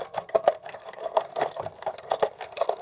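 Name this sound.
toggle switches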